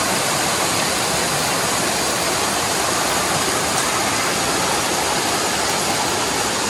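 Creek water running: a steady, even rush with no breaks.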